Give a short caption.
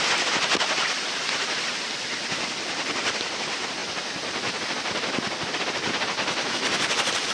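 Muddy floodwater of the swollen Shimanto River rushing and churning, a loud steady noise with a crackling texture. It swells and eases a little now and then.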